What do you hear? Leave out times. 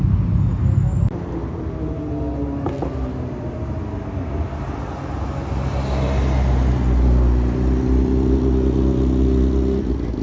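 Highway traffic.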